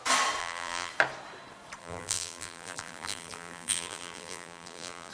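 Clinks and knocks of a green glass Ipsae soju bottle and tableware on the table as the bottle is reached for and picked up: a short rustling stretch, then a few separate sharp clicks.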